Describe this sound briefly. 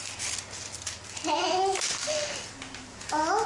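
Scissors cutting into a plastic balloon packet, with soft scattered snips and crinkles.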